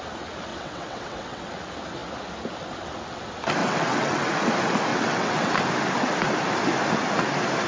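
Mountain stream rushing over rocks, a steady water noise that becomes louder and brighter about three and a half seconds in, with a few light clicks over it.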